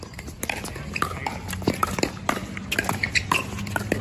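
Pickleball paddles striking a hard plastic pickleball in a quick doubles rally: a string of about a dozen sharp pocks at an uneven pace, some in rapid volley exchanges.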